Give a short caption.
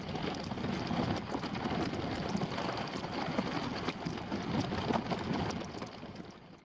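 Heavy rain and wet-road noise from a moving motorcycle, heard through a helmet camera, with many small drop impacts in a steady wash of noise.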